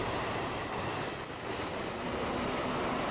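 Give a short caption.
Container wagons of a long freight train rolling steadily past, with wheels squealing on the curved track.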